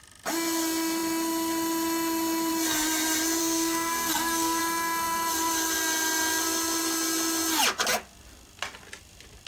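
Electron electric retract actuator on a 1:5 scale Saab 37 Viggen model's main landing gear, running with a steady whine for about seven seconds as it folds the gear leg up. It starts about half a second in, winds down in pitch as it stops, and is followed by a few light clicks.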